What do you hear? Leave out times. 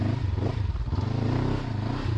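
Large enduro motorcycle engine running under load on a gravel track, its revs rising and falling, with clattering from the bike and the ground.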